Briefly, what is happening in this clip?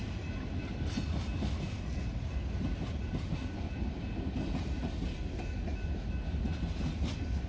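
Freight train's cars (tank cars, covered hoppers and boxcars) rolling past, a steady heavy rumble of steel wheels with clickety-clack over the rail joints.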